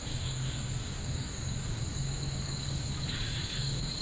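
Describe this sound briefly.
Steady high-pitched drone of insects in dense vegetation, over a low continuous rumble.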